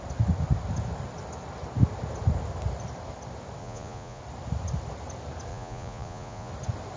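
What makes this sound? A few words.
wind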